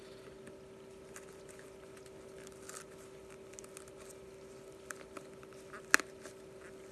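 Worn Salomon trail running shoe handled and flexed in the hands: soft rubbing and a few light clicks, with one sharp click about six seconds in, over a steady low hum.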